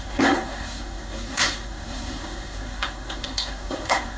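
A few short sharp clicks on a quiet background, the two loudest about half a second and one and a half seconds in, then three fainter ones near the end.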